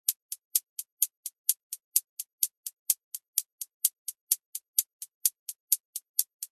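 Drum-machine hi-hat pattern playing on its own: short, crisp high ticks at an even pace of about four a second.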